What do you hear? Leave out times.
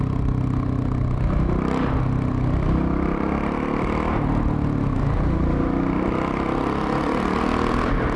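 KTM 690 SMC R's 690 cc single-cylinder engine through a Leovince SBK exhaust, under way on the road, its pitch rising and dropping several times as the rider accelerates and shifts gears, over steady wind and road rush.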